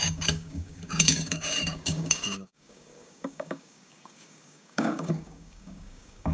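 A 1:64 die-cast Hot Wheels Chevrolet Silverado rattling and clinking against the inside of a glass jar of paint thinner as the jar is swirled, for about three seconds. The sound then cuts off suddenly, and a few separate light knocks follow as the car is set down on the table.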